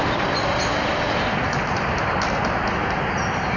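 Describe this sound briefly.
Steady outdoor background noise.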